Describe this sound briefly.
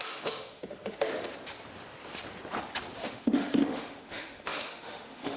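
Irregular sharp clicks and knocks as a plug-in GFCI tester is pushed into kitchen countertop receptacles and the ground-fault receptacles trip, with handling rustle between them.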